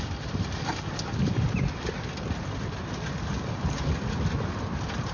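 Zwartbles sheep feeding on rolled barley, heard as faint, irregular crunching with small soft knocks of muzzles and hooves.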